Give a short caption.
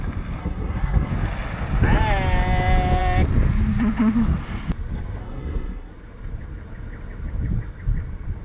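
Wind buffeting the microphone.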